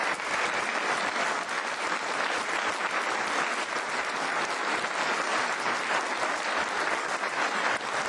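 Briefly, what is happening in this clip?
Audience applauding.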